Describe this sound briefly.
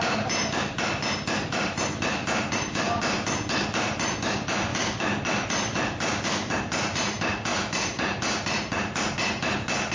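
Two sledgehammers striking red-hot steel on an anvil in alternation while a knife blade is hand-forged.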